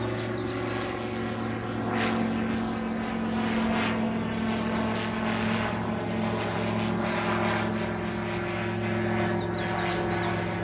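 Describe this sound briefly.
Single-engine high-wing light aircraft flying past overhead, its propeller engine droning at a steady pitch.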